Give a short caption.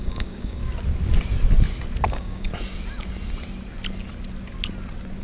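Wind buffeting the microphone outdoors, an uneven low rumble, with a few faint clicks.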